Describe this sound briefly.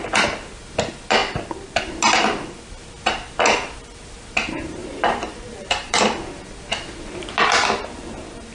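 Small metal parts clicking and tapping as ring-terminal leads, nuts and washers are handled and fitted onto the terminal studs and busbars of LiFePO4 prismatic cells.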